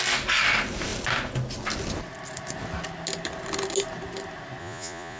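Light handling noise, then small scattered clicks of a precision screwdriver turning out the screws that hold a smart speaker's circuit board, with one sharper click about four seconds in.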